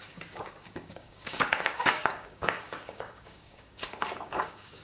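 Paper pages of a spiral-bound planner being flipped through in quick succession, rustling and flapping. The flipping comes in clusters, loudest about one and a half seconds in and again around four seconds.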